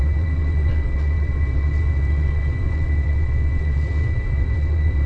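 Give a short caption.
Uijeongbu Light Rail's rubber-tyred VAL train running along its guideway, heard from inside at the front: a steady low rumble with a thin, steady high whine.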